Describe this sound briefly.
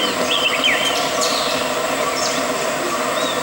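Wild birds calling over a steady hiss.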